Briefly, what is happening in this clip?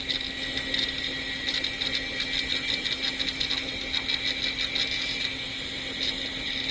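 Quantum ProDrive LPS 230 MB hard drive clattering as its heads seek, a rapid, irregular run of clicks over a steady hum. The drive is busy with disk activity while the computer runs.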